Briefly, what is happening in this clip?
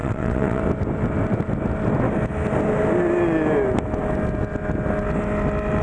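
Honda CB600F Hornet's inline-four engine running at a steady pitch while cruising at motorway speed, mixed with heavy wind rush over the microphone.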